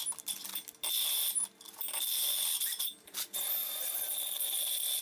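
Cordless drill boring holes in a steel frame, running with a steady high whine in about four bursts broken by short pauses.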